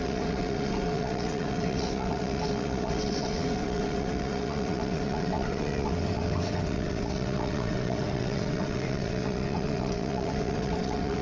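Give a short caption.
Aquarium pump humming steadily, with faint scattered ticks over the hum.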